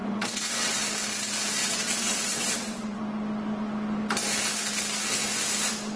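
MIG welding arc on 3/16-inch steel frame scrap with 75/25 shielding gas and .035 wire, hissing and crackling in two beads: one of about two and a half seconds, then after a short break one of about a second and a half. A steady low hum runs underneath.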